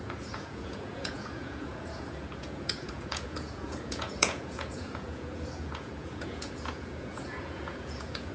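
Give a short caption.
Scattered faint clicks and taps at uneven intervals over quiet background hiss.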